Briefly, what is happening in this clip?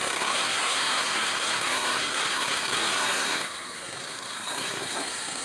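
Yamaha Warrior 350 quad's single-cylinder four-stroke engine revving hard, its pitch climbing and dropping in repeated bursts.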